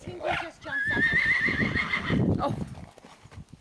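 Liver chestnut stallion whinnying once, about a second in: a loud, quavering call of about a second and a half that rises slightly in pitch, over the thud of his hooves on the dirt.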